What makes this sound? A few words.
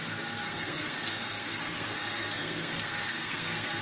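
stepper motor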